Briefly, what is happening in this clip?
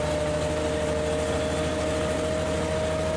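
Panzer IV Ausf. H tank's engine running steadily as the tank drives slowly on its tracks: a deep low drone with a steady whine above it.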